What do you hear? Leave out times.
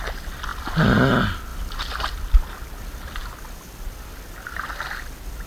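Soft, scattered squelching footsteps of slippers on a wet, muddy creek bank, with a low wind rumble on the microphone.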